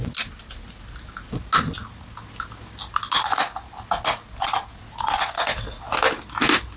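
Ribbon candy, thin folded hard sugar candy, being bitten and crunched between the teeth: a run of sharp, irregular cracks and crunches.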